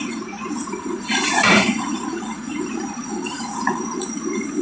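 Wooden spatula stirring and tossing noodles in a granite-coated wok: soft scraping and light clicks, with one sharper knock of the spatula against the pan about one and a half seconds in.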